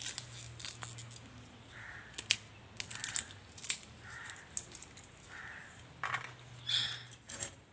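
Fresh green pea pods being split open by hand: a scattering of crisp snaps and small clicks.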